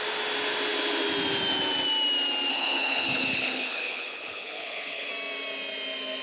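Hilti SF 6H-A22 cordless hammer drill running without a break under heavy load, driving an 8-inch lag screw into a wooden log through a socket adapter. Its motor whine falls slowly in pitch as the screw sinks deeper.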